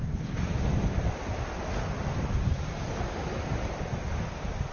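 Sea surf breaking and washing up a sandy beach, with wind buffeting the microphone in an uneven low rumble.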